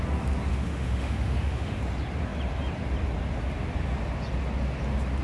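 Steady low rumble of road traffic, with a few faint high chirps about a second in.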